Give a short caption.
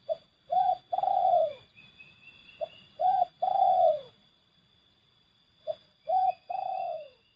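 Spotted dove (terkukur) cooing: a phrase of a few coos.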